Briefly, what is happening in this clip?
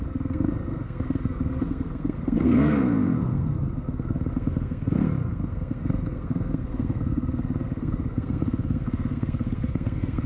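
Dirt bike engine running along a rough trail, revving up and falling back several times.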